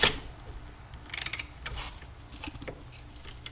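Ratcheting torque wrench tightening the bolts of a cam gear on a VW Type 1 camshaft. There is a sharp metallic click about a third of half a second in, a quick run of ratchet clicks around a second in, and a few lighter ticks after.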